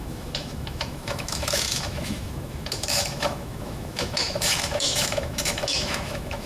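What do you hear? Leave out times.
Irregular clicks and rattles of parts being worked loose on a Ford 3-valve engine: the PCV hose coming off and the coil-on-plug hold-down bolt being taken out.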